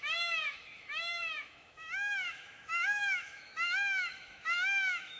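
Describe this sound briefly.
A peacock calling loudly.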